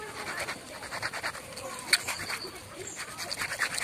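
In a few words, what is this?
fish scaling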